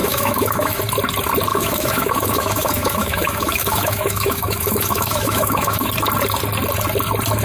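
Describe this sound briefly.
A stream of water from a pipe pouring steadily into a fish tub, splashing and bubbling at the surface, over a low steady hum.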